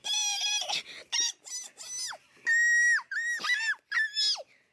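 A child's voice making a string of very high-pitched squeals, about ten short cries, several held on one note and then dropping sharply at the end.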